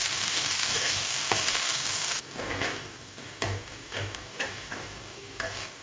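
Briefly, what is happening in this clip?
Chopped onion, tomato, green chilli and curry leaves sizzling with egg in oil on a dosa tawa while a metal spatula stirs and scrapes them.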